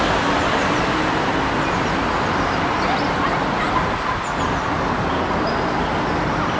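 Rolls-Royce Trent 7000 turbofans of an Airbus A330-900neo climbing out overhead: a steady, even jet roar, heaviest in the low rumble.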